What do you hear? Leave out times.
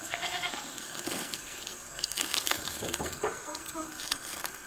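A goat bleating a few short times in the background, with scattered clicks and rustles of wire being twisted around a roasted carcass on a wooden spit.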